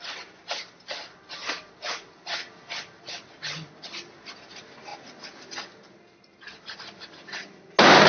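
Gloved hands scrubbing shampoo lather into a poodle's wet, curly coat: rhythmic rubbing strokes about twice a second that die away after about six seconds. Near the end comes a short, sudden rush of noise, the loudest sound.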